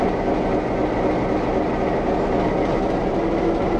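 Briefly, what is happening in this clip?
EMD GP-series diesel road-switcher locomotive running steadily as it moves slowly along the track.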